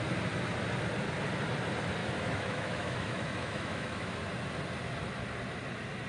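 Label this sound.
truck engine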